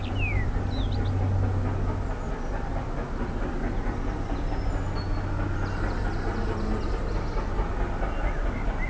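Distant LNER A4 Pacific steam locomotive, 4464 Bittern, approaching at about 61 mph: a faint, steady rumble that grows slightly louder as it nears. Birds chirp a few times.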